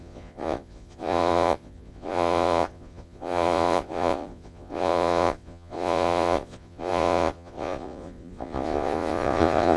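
A Janome computerized sewing machine stitching in about half a dozen short, stop-start runs, then one longer run of about two seconds near the end, sewing down a folded fabric hem.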